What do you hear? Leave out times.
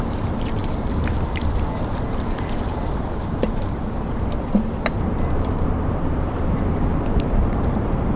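Handling noises from seasoning raw ribs in a stainless steel bowl: a run of small clicks and ticks over a steady background.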